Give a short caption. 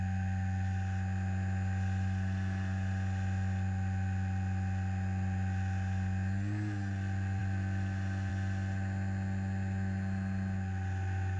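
Electric motor and propeller of a Hobbyzone Super Cub LP RC plane, heard from the onboard camera, running at a steady cruise throttle with a low, even whine.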